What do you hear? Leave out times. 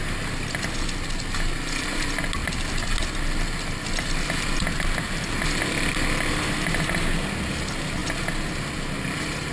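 Suzuki DR-Z dual-sport motorcycle's single-cylinder four-stroke engine running at a steady pace on a dirt road, with wind and gravel noise over the on-board camera.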